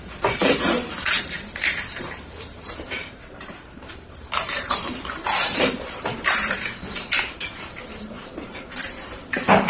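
Fuchka being eaten fast: short crunches of the crisp puri shells and wet slurps of the filling and spiced water, in irregular bursts a second or so apart.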